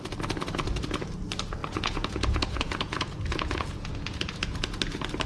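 Plastic bag of grated parmesan crinkling in a rapid, uneven run of small clicks as gloved hands squeeze and shake cheese out of it over a bowl of pasta.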